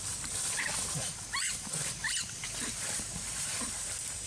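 Two short, high-pitched macaque squeals, about a second and a half and two and a quarter seconds in, with a few fainter calls around them.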